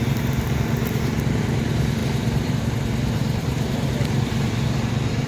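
An engine idling steadily: a low, even drone that does not rise or fall.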